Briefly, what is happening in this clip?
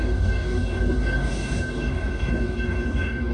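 A Nathan K5LA five-chime horn on an Amtrak cab car sounds in several blasts.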